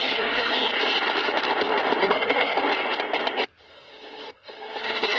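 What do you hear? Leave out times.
Shortwave static and hiss from a Degen CY-1 pocket radio's speaker as it is tuned through the 16-metre band around 17.8 MHz, with no clear station coming through.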